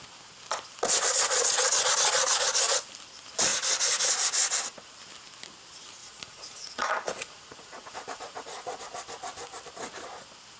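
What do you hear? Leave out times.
Charcoal drawing on paper.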